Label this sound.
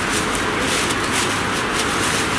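plastic bag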